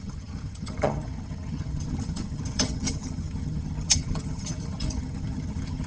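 Charcoal burning in a grill with tall open flames: a steady low rumble of fire with a handful of sharp crackles and pops scattered through it.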